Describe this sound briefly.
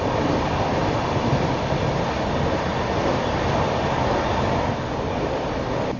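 Passenger train running through a tunnel.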